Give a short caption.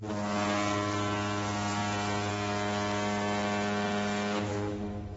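A long red plastic stadium horn blown in one loud, steady, low note.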